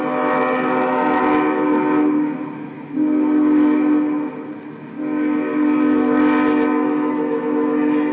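Locomotive's Nathan Airchime K5HL five-chime air horn blowing a loud chord in three blasts, broken briefly about two and a half and four and a half seconds in, the last held on: the warning for the street grade crossing as the freight train rolls through.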